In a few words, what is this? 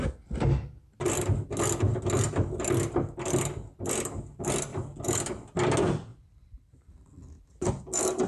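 ratchet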